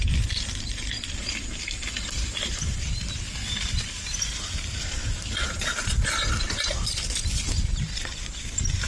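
Mountain bike rolling over a sandy, stony dirt track: tyres crunching on grit and the bike rattling with irregular clicks, thickest about six seconds in, over a low rumble.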